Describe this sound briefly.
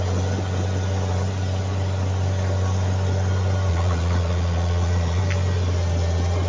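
John Deere 750J-II crawler dozer's diesel engine running with a strong, steady low drone while it works the cleared ground.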